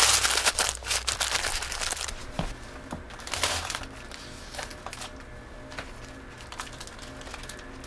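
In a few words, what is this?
paper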